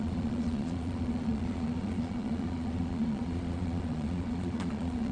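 A steady low machine hum with one strong, even tone, and a few faint clicks.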